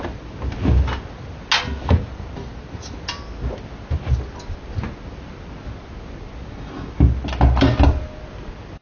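Porthole door of a Miele Softtronic W 435 front-loading washing machine being handled: scattered knocks and clicks, then a cluster of louder knocks about seven and a half seconds in as the door is pushed shut and latches.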